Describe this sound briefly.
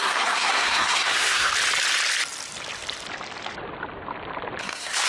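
A chip-crusted fish deep-frying in hot oil, a dense steady sizzle and crackle of bubbling oil.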